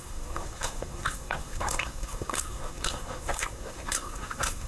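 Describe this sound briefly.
Close-miked eating sounds: wet chewing and biting of curried meat torn from the bone and eaten by hand, with irregular sharp clicks and crunches and a few louder snaps.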